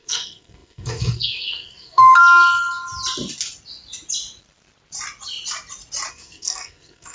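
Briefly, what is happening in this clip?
Printed cotton cloth being handled, folded and smoothed on a cloth-covered table, in soft intermittent rustles.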